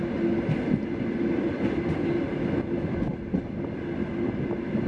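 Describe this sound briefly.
Suburban train carriage running along the track: a steady rolling rumble of wheels on rails with a steady hum running through it.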